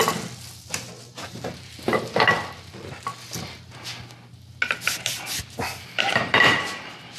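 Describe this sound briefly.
Irregular kitchen clatter: a sauté pan, its lid and utensils knocking and scraping against each other.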